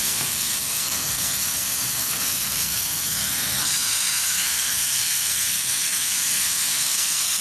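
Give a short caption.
Portable steam autoclave venting steam through its lid valve, a steady loud hiss. The chamber's air is being purged with the steam.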